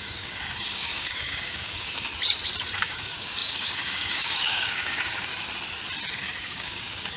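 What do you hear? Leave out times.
Outdoor background noise, a steady hiss.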